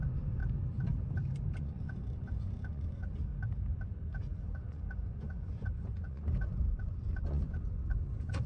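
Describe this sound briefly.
Steady low road and engine rumble heard from inside a moving car's cabin.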